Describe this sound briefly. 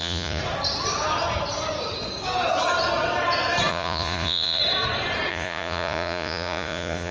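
Volleyball being played in a gymnasium: players' voices and calls carry through the hall, along with thuds of the ball being struck and bouncing on the wooden floor.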